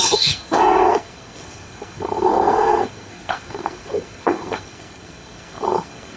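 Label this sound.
cat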